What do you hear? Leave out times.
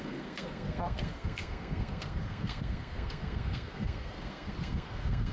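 Wind buffeting the camera microphone in uneven gusts, with a deep rumble throughout.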